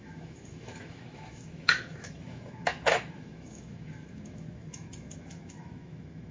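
Glass jar of whole black peppercorns being opened and handled: one sharp clack about two seconds in and two more quick clacks a second later, then a few light ticks as peppercorns are shaken out into a palm, over a steady low hum.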